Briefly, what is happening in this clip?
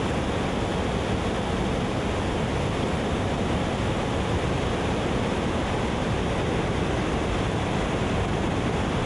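Water pouring over a low dam's spillway and churning through the whitewater below: a steady, unbroken rush.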